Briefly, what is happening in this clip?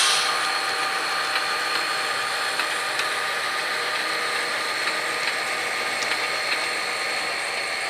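Sound decoders in three HO-scale diesel locomotives playing diesel engine running sounds together as the consist moves slowly, a steady mechanical drone with faint tones.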